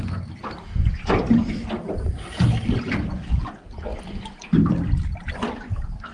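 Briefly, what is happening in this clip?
Water sloshing and slapping against the hull of a small boat, in uneven surges.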